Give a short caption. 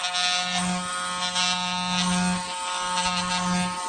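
Flowbee vacuum haircutter running.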